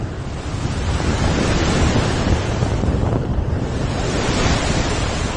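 Small Mediterranean waves breaking and washing up the sand at close range. The surf's hiss swells from about a second in, is loudest in the middle, and eases near the end, with wind rumbling on the microphone.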